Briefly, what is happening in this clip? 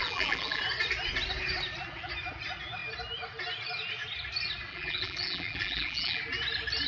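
A dense chorus of many wild birds chirping and calling over one another.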